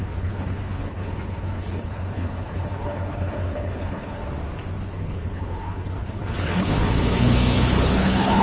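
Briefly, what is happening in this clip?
Street traffic.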